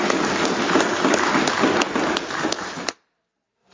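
Members applauding, many quick hand claps together, cutting off suddenly about three seconds in.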